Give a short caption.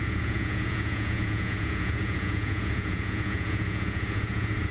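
Light ski-plane's piston engine and propeller running steadily in flight, heard from a camera mounted outside the airframe.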